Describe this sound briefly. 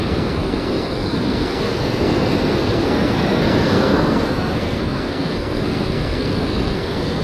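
Steady noise of surf breaking on a beach mixed with wind buffeting the microphone.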